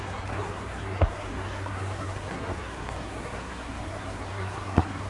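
Steady hiss and low hum of an old 1940s film soundtrack, with two short sharp clicks, one about a second in and one near the end.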